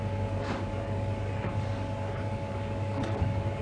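Steady low electrical hum and room noise picked up by the microphones, with two faint steady tones above it and a couple of soft clicks, about a second in and again near the end.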